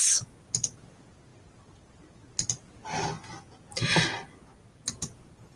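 Computer mouse button clicks: a few short, sharp ticks spread through the quiet, several heard as a quick pair of press and release. Two soft breathy noises fall between them.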